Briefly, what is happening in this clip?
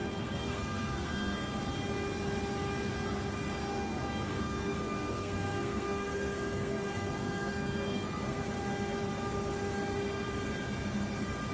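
Stone-carving CNC router spindle running steadily, its bit carving a sandstone relief, a steady tone with overtones over an even grinding noise.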